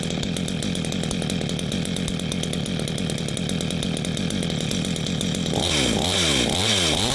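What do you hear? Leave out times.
A 62cc two-stroke chainsaw with an adjustable muffler exit, idling steadily on its first run with the modified exhaust.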